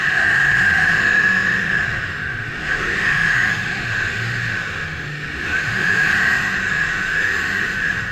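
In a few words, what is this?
snowmobile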